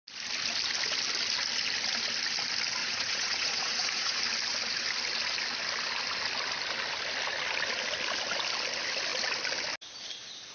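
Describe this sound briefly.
Waterfall running thin, its water splashing down over rocks in a steady rush.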